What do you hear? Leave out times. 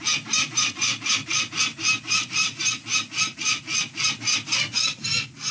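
Peregrine falcon calls from a recording. About eight drawn-out calls, the first one rising, play over a low background rumble.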